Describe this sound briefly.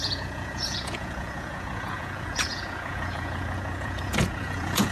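A vehicle engine idling steadily.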